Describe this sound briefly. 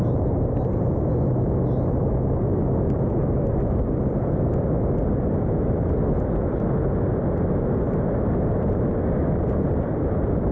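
Small aluminium motorboat underway at speed: a steady low rumble of wind buffeting the microphone and water rushing along the hull, with the engine's low hum under it.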